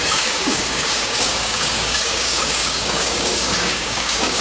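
Steady loud hiss of a running packaging production line: machinery and conveyors blending into one even noise, with no single knock or tone standing out.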